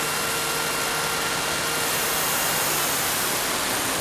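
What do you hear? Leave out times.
Wind rushing over the onboard camera of an FPV model plane.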